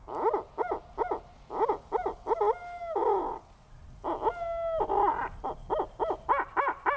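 Harrison Hooten Stick, a tube-style owl hooter call, blown to imitate owl hoots: a string of short hoots, two long drawn-out calls that drop in pitch at the end, then a fast run of short hoots near the end. It is a locator call, used to make gobblers answer.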